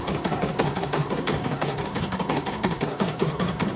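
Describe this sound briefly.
CNY E900 computerized embroidery machine stitching at a fast, steady needle beat, running smoothly after a mainboard replacement.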